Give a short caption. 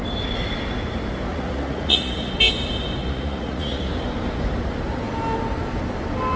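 Outdoor road traffic.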